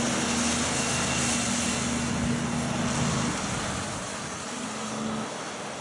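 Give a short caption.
Heavy truck's diesel engine running past with a steady note, over the hiss of tyres on a wet road.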